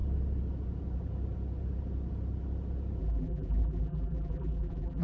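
A car engine running as a steady low rumble, unchanging through the pause.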